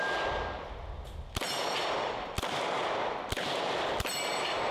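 A Canik TP9SFx 9mm pistol fired in a slow string of shots, roughly one a second, each crack followed by a short echo. Steel targets ring after some of the hits.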